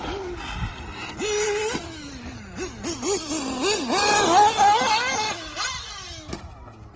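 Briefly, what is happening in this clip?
Electric RC cars running on a dirt track, the motors whining as their pitch sweeps rapidly up and down with the throttle.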